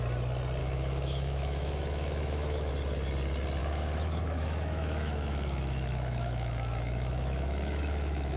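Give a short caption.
Diesel tractor engines running hard in a tractor pulling contest, a loud steady low drone whose pitch wavers slightly.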